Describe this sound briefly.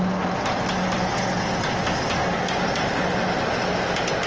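BR Class 47 diesel-electric locomotive passing with a train of coaches.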